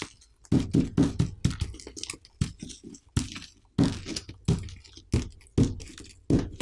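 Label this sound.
sand on glass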